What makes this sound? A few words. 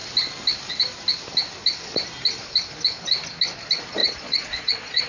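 animal call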